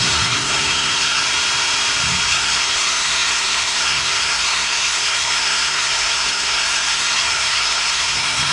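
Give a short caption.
Cordless drill running steadily under load, drilling a cotter-pin hole through the steel threaded stud of a new tie rod end.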